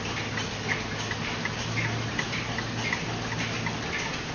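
Warmink pillar mantel clock's pendulum movement ticking steadily, an even tick-tock at about two and a half beats a second.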